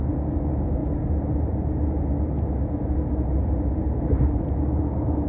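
Steady low rumble of a car in motion, heard from inside the cabin: road and engine noise with a constant hum.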